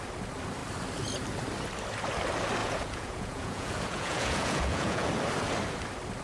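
Ocean surf and wind on a rocky shore, with a wave breaking louder about four seconds in.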